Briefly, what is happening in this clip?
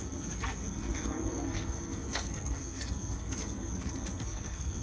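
Steady high-pitched insect trill, over a low rumble of wind on the microphone, with a few light clicks scattered through.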